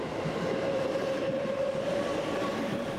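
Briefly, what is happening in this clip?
JR West commuter electric trains.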